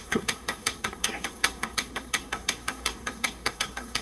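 Rapid, even mechanical ticking, about five clicks a second.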